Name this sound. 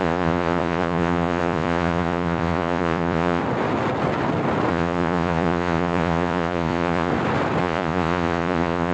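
vehicle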